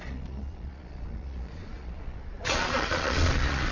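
2010 BMW X5 engine running at a low, steady idle just after being remote-started. About two and a half seconds in, a loud steady hiss comes in over the engine.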